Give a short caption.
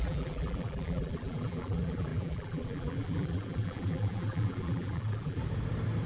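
Motorcycle engine running under way over steady wind rush, the engine note rising and falling as the rider changes speed.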